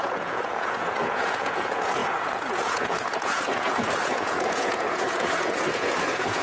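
C2-class narrow-gauge steam locomotive hissing and blowing off steam: a dense, crackling rush of noise with no clear beat. A low, steady engine hum comes in near the end.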